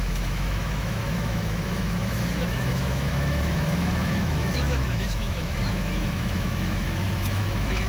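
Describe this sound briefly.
Car engine running at low speed, heard from inside the cabin as a steady low hum, with heavy rain hitting the windscreen and roof.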